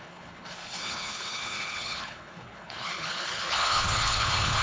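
Cordless drill boring into a metal pulley: the motor whines in a short run and a brief start, then runs louder and steady from nearly four seconds in.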